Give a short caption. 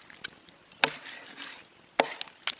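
A large knife chopping raw chicken into big pieces on a wooden log block: about two dozen sharp chops at irregular intervals, some single and some in quick pairs.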